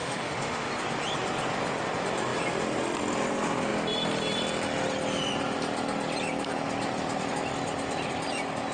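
Road traffic of motorcycles and cars running steadily, with one engine growing louder and passing about three to four seconds in.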